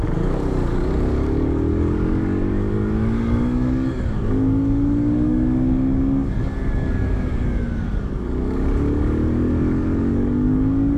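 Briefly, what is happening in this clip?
KTM RC390's single-cylinder engine accelerating hard on the road.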